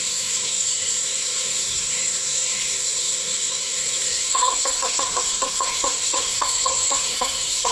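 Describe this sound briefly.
Steady high-pitched insect chorus.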